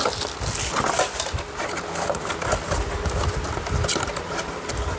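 A clear plastic bag crinkling and rustling as a bagged item is handled and laid down on a rubber mat, with a few dull knocks.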